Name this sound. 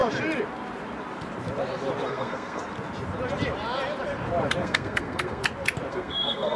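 players' voices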